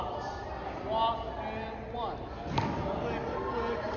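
Voices talking in a large, echoing gym hall, with one sharp thud a little under three seconds in.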